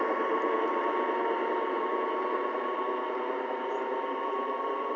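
LGB V220 G-scale model diesel locomotive running, a steady drone with no bass that slowly gets quieter as the locomotive pulls away.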